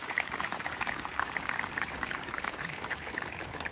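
Crowd in the stands applauding, a steady dense patter of many hands clapping.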